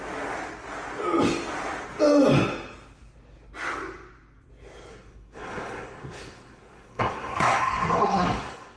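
A lifter breathing hard through the last reps of an incline Smith machine press, with a forceful exhale or grunt on each rep. About seven and a half seconds in, a sharp metallic clank as the bar is racked, followed by a groaning exhale.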